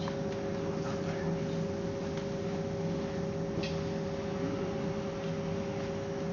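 A steady hum of two held tones over faint room noise, with a few faint clicks.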